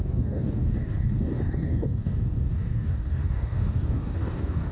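Motorcycle running at riding speed in traffic, its engine heard through a steady, loud rumble of wind on the action camera's microphone.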